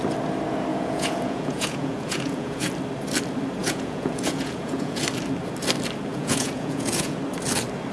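Metal fork raking through cooked spaghetti squash, scraping the flesh loose into strands in short strokes. The strokes come about two a second, starting about a second in.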